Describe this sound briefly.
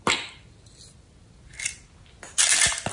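Small plastic cups of sequins and glitter being handled and shaken over a tray of slime: scattered crinkly rustles and light plastic clicks.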